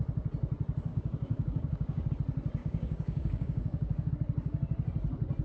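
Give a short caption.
A small motor engine running steadily.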